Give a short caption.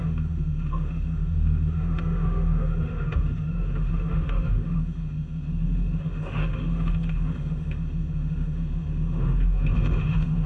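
Four-wheel-drive vehicle's engine running steadily at low revs while crawling over a rocky trail, with the tyres crunching over rock and several sharp knocks.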